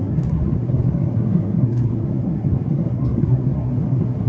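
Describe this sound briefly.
Airplane cabin noise in flight: a steady low rumble of engine and airflow heard from inside the cabin.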